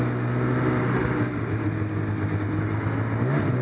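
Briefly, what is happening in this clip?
Snowmobile engine running under way, its note rising and falling with the throttle several times, with track and snow noise underneath.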